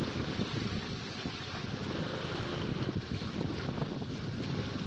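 Vespa scooter riding through a waterlogged lane: the engine is running under heavy, fluttering wind buffeting on the microphone, and the tyres are rolling through shallow standing water.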